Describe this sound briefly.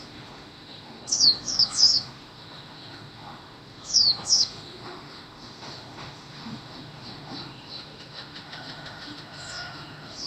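White-eye (pleci) singing: loud, sharp, high-pitched chirps in separate bursts.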